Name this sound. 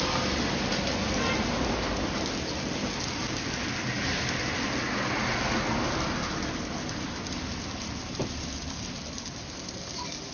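traffic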